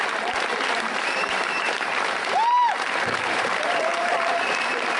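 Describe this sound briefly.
Audience applauding steadily after a folk dance performance, with voices heard over the clapping.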